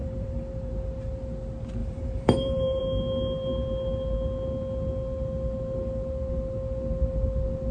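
Tuning fork ringing faintly with a steady pure tone, struck again about two seconds in, then ringing on and slowly fading.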